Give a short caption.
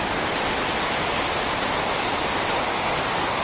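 Heavy surf from a hurricane swell breaking and rushing as whitewater, a steady wash of noise.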